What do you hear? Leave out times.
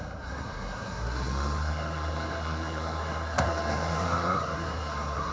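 Mack front-loader garbage truck emptying a dumpster. The diesel revs up as the hydraulic forks raise the dumpster over the cab.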